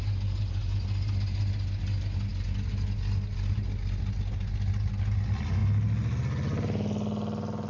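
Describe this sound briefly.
1967 Pontiac LeMans's 400 V8, breathing through headers and a dual exhaust with performance mufflers, running with a steady low exhaust rumble.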